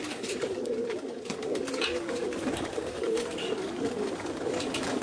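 Several Macedonian Donek pigeons cooing at once, a continuous overlapping warble of low coos, with scattered sharp clicks and scratches over it.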